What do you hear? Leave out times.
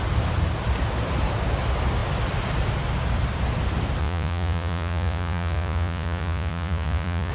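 Steady low rumble under a rushing wash of wind and water, heard close beside a passing container ship.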